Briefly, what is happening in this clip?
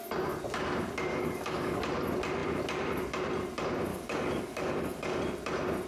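Mechanical power hammer forging a red-hot steel bar.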